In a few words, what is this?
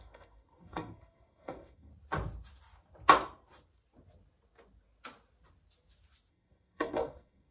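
hand tools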